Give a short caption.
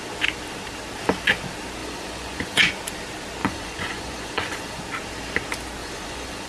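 Chef's knife chopping cheese on a plastic cutting board.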